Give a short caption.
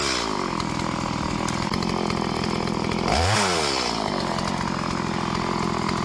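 Chainsaw engine running throughout, idling between revs, while cutting up branches for firewood. Its pitch climbs and falls with each throttle blip.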